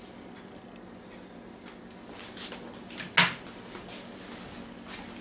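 Potatoes and vegetables frying with a faint hiss in a copper-coloured non-stick square pan, over a steady low hum. A few light clicks and one sharp clack about three seconds in as a plastic spatula is put down.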